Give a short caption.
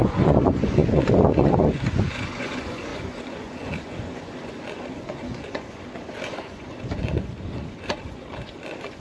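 Mountain bike riding over a rough trail.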